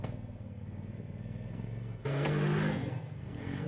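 Polaris RZR side-by-side's engine running, then accelerating louder about two seconds in with a sudden rush of noise.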